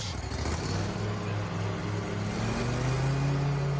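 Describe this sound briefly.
Wright Stander X stand-on mower's Kawasaki FX730V V-twin engine running.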